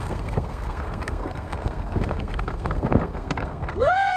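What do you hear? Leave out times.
Wind buffeting the microphone through an open car window, over the low rumble of the car driving on a sandy track.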